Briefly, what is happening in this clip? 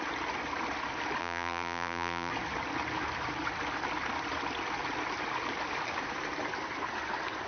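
A small creek trickling and gurgling over rocks and ice, a steady rush of running water.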